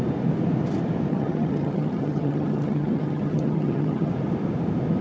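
Steady drone of an Airbus A320's jet engines and rushing airflow, heard inside the cabin beside the wing during descent on approach to landing.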